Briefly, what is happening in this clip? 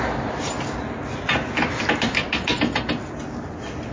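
Front brake caliper of a 2018 Kia Forte being worked off the rotor by hand.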